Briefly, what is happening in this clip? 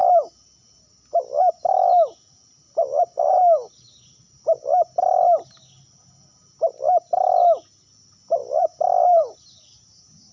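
Spotted dove cooing.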